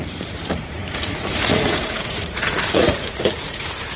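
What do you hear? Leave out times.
Plastic poly film crinkling as it is handled on a hot-knife L-bar sealer, with scattered sharp knocks and clunks from the seal bar and frame being brought down and lifted, several of them loud.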